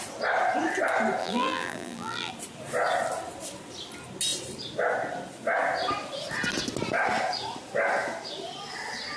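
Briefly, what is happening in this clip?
Indistinct voices in the background.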